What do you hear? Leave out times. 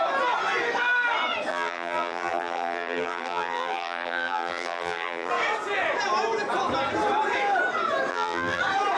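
Boxing crowd shouting and talking over one another, many voices at once, steady throughout.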